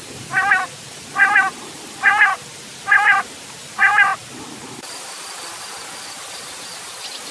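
A quail calling: six short, double-noted calls in a steady series a little under a second apart, the first fainter than the rest.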